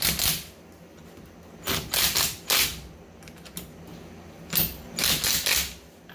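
Ring gear bolts being run into a differential carrier with a wrench: short bursts of rapid clicking, in four groups of two to four bursts.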